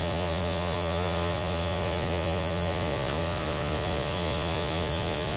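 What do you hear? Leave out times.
Scanner stepper motor turning a model railway turntable.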